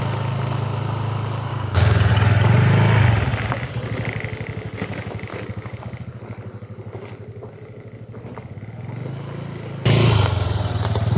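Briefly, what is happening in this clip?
Small automatic scooter engine passing close by and riding away on rough gravel roads, in several short clips joined by abrupt cuts; the engine note rises and falls as it passes.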